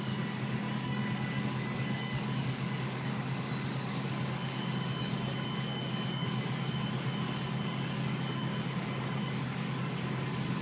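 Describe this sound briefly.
DXC-class diesel-electric locomotive's engine under a stationary self load test, climbing to full power after a single throttle notch.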